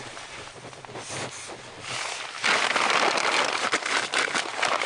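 Nylon tent fabric and gear rustling and scraping as bags and a backpack are shoved into the tent, turning loud and crinkly about two and a half seconds in.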